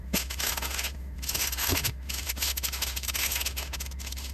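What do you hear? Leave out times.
Spoon and wooden spatula scraping and tapping against a mixing bowl while thick cookie dough is stirred and scooped, in quick irregular clicks and scrapes.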